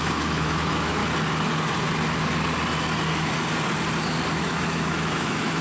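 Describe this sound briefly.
Kubota DC70 rice combine harvester's diesel engine running steadily while it cuts and threshes standing rice. A low engine hum sits under a steady, even rushing noise from the working machine.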